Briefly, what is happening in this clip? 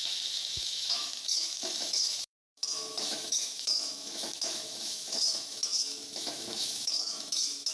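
Prawns, onion and ground spices frying in butter in a pan, with a steady sizzle, while a utensil stirs and scrapes against the pan in a repeated rhythm; the spices are roasting until fragrant.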